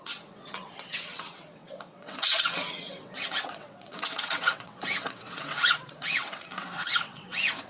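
Corded electric drill run in short trigger bursts into plywood, the motor speeding up and slowing with each pull, with a few sharp clicks near the start.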